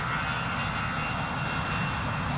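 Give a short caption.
Airbus A321-211's CFM56-5B turbofan engines spooling up for takeoff. A rising whine climbs in two steps with a short pause part-way.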